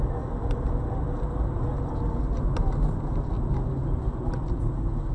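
A car driving, its engine and tyre noise heard from inside the cabin as a steady low rumble, with a few faint ticks.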